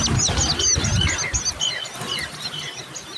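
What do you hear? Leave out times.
Woodshrike nestling begging while a parent feeds it at the nest.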